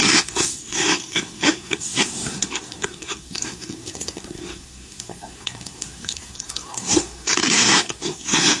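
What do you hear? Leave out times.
Crisp meringue cookies being bitten and chewed.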